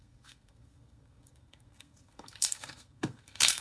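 Hands working a thick, creamy slime: faint crackling while it is stretched, then three loud popping clicks near the end as it is pressed flat and trapped air bursts out.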